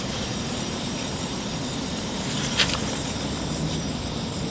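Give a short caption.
Night insects calling.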